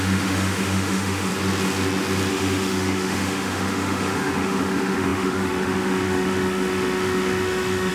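John Deere 7290R tractor's engine running steadily under load while its Krone front and rear disc mowers cut grass, a constant drone with a strong whirring hiss from the spinning mower discs.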